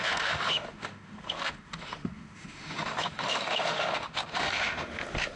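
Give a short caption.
Plastic toy dump truck loaded with small plastic pieces, pushed and scraped along a wooden table in several short bursts of scraping and rattling.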